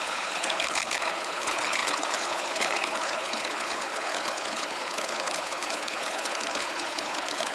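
1:29-scale model train cars rolling along garden railroad track: a steady rattling whir of wheels on the rails, with a few sharper clicks between about a half and two and a half seconds in.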